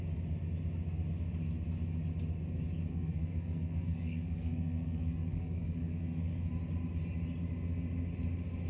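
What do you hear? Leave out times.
Class 170 Turbostar diesel multiple unit running at speed, heard inside the passenger cabin: a steady low drone of its underfloor diesel engine and wheels on the rails.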